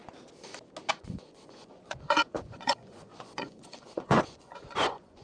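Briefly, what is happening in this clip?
Metallic clicks and clanks from working on a Wood-Mizer LX55 bandsaw mill with its engine off, as the band blade is changed.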